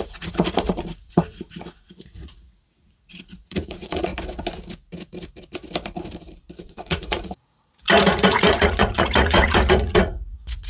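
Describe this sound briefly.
A toothbrush scrubbing a bare-metal diecast toy car body and baseplate in soapy water, in several separate bursts of quick back-and-forth strokes.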